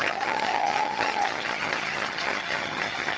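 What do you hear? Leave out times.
A low drum resonance dies away.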